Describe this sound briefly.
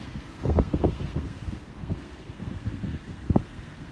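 Double-deck electric suburban train rolling through a rail yard: a steady rumble with a faint high tone.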